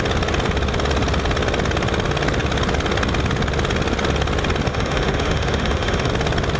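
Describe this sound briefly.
Verner 3V three-cylinder radial engine and propeller of a Legal Eagle XL ultralight running steadily at cruise power in flight, with wind rushing past the open airframe.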